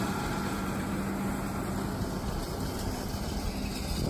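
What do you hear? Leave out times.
Allis-Chalmers 7030 diesel tractor running steadily under load, pulling a John Deere 566 round baler that is picking up hay.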